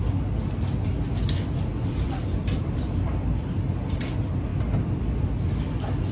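Plastic Connect Four checkers dropped into the upright grid: a few light clicks and clatters, the sharpest about four seconds in, over steady low background noise.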